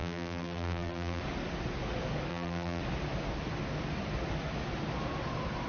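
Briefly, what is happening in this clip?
Steady, even rushing noise like running water, the ambience of the fish-farm tanks' recirculating water system and the greenhouse's air handling.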